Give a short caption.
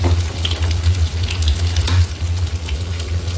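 Steady low hum with an even hiss over it, and a few faint short clicks and taps.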